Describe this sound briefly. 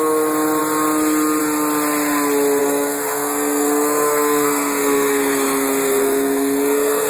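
Gas-engine pressure washer running steadily under load, with water hissing from the spinning surface cleaner on concrete.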